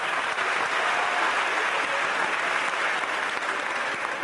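Audience applauding, a steady clapping that begins to ease off near the end.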